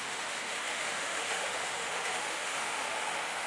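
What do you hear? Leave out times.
An OO gauge model train, a Bachmann-built GM 181 class diesel locomotive with coaches, running on sectional track.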